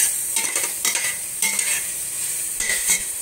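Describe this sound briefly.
Perforated steel spatula stirring and scraping beef masala in a steel pot, giving scattered light scrapes and clinks.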